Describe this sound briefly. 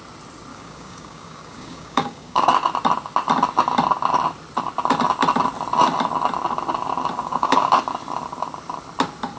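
Two sharp clicks.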